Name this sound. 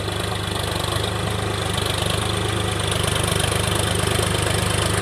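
tractor engine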